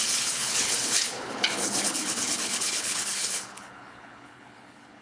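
A small metal part being lapped on black sandpaper: rapid back-and-forth rubbing strokes, a loud scratchy hiss, grinding the face flat and smooth for good contact with a heat sink. The rubbing stops about three and a half seconds in, leaving faint handling noise.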